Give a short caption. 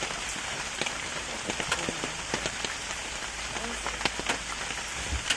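Steady rain falling on forest vegetation, an even hiss with many scattered sharp drop clicks.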